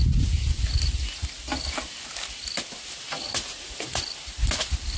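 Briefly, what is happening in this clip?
A hand tool striking over and over.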